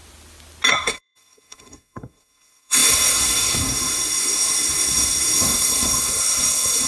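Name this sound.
angle grinder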